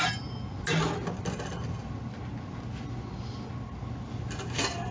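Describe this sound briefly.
Four short clinks and knocks from handling a resin ball-jointed doll and its metal doll stand.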